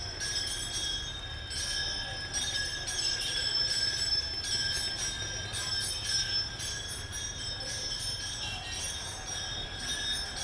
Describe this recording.
India, Karnataka, Bangalore, street, temple